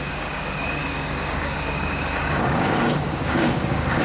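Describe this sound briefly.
Scania 124L truck running as it moves off.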